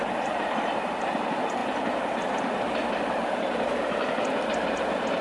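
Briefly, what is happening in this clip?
CP UTD 0600-series diesel railcar running along the line: a steady rumble with faint wheel clicks over the rail joints, slowly getting louder.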